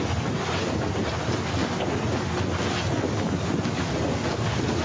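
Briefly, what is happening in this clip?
Snowstorm wind buffeting the phone's microphone: a loud, steady rushing noise.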